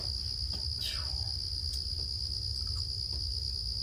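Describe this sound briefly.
Steady high-pitched insect trill, like a cricket chorus, with a few faint clicks and rustles.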